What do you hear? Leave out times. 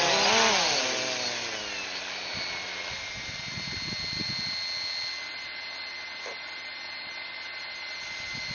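Hubsan X4 Pro H109 quadcopter's motors and propellers buzzing as it comes down and hovers close, the pitch shifting up and down with the throttle.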